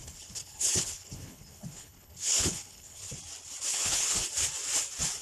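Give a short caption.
Rustling and crackling of rambutan fruit being pulled from their branches and dropped into a plastic bag, in several separate handfuls.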